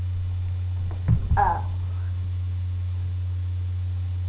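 A steady low electrical hum, with a thump about a second in as a child drops down to sit on the floor mat, followed right after by a short vocal sound.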